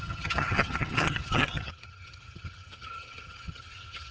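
Wind buffeting the microphone of a camera carried by a runner, mixed with footfalls on a gravel path; about two seconds in it cuts abruptly to a quieter stretch with only light footsteps.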